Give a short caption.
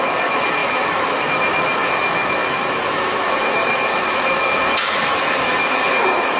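Automatic single-needle quilting machine running.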